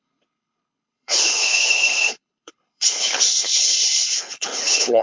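A man's drawn-out mouth hissing, a mock peeing sound for a toy goat urinating, coming in two long spells from about one and a half seconds in.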